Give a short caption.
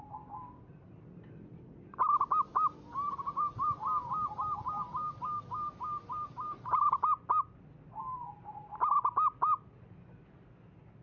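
Several zebra doves (perkutut) cooing in a chorus: phrases of rapid, staccato notes repeated with short pauses, some overlapping, with two longer fast runs of notes.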